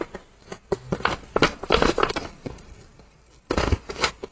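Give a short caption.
Thin masking paper being torn slowly by hand into a narrow strip.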